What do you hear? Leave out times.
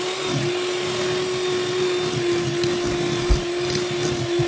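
Electric hand mixer running at a steady speed, its beaters whisking a thick, creamy mixture in a glass bowl, with a constant motor whine.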